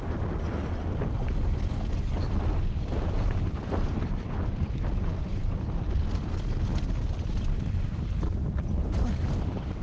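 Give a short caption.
Wind buffeting an action camera's microphone on a mountain bike descending a dirt jump line, with a steady low rumble of tyres and rattling over the packed dirt.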